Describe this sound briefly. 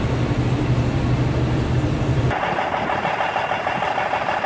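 A semi-truck's engine drones low and steady inside the moving cab.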